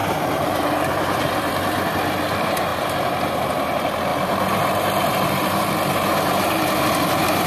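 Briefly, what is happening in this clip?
Sonalika DI 750 III tractor's diesel engine running steadily under load as it pulls a rotavator through dry soil.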